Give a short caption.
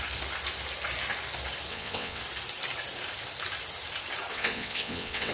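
Pork belly slices sizzling on an electric griddle: a steady frying hiss with scattered small crackles.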